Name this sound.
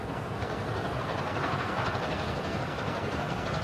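steam locomotive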